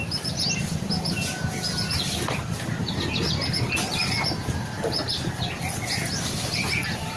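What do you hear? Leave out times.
Small birds chirping over and over.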